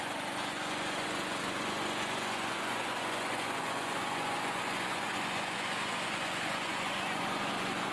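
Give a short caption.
Toro riding lawn mower's engine running steadily while its rear tire spins in place on asphalt in a chained-down burnout, with a continuous hiss of tire scrub over the engine.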